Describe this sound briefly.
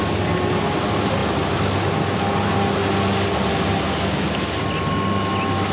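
Triple outboard motors running at speed, a steady low drone over the rush of wake water and wind.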